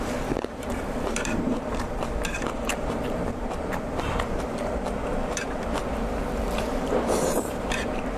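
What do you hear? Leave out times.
Chopsticks scraping and clicking irregularly against a metal tray of braised pork belly in sauce, over a steady background noise.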